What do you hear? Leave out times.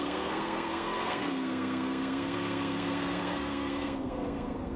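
A 560 hp race Jeep engine running through Dynomax race bullet mufflers, heard from inside the cab.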